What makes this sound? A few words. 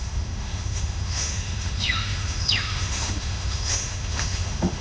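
animal calls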